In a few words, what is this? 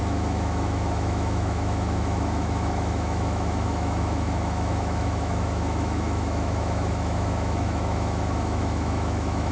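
washing machine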